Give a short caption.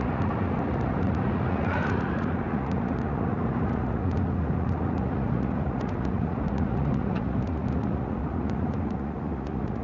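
Steady road and engine noise of a moving car, heard from inside the car.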